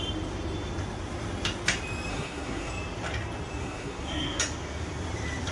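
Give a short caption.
A hand wrench working bolts on a scooter engine's cylinder head, giving a few sharp metal clicks and faint squeaks over a steady low hum.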